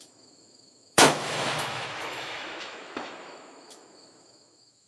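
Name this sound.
rifle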